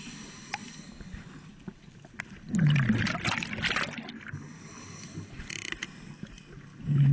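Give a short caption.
Scuba diver breathing through a regulator underwater.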